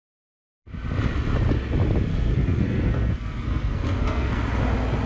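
Motorcycle riding on the road, engine running under heavy wind noise buffeting the camera's microphone. It cuts in suddenly about a second in, after a moment of silence.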